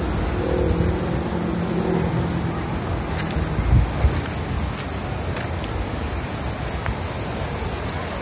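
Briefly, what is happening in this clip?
Steady high-pitched drone of an insect chorus.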